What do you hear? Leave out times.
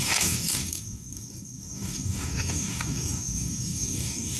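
Outdoor ambience with a steady high-pitched insect drone over a low wind rumble.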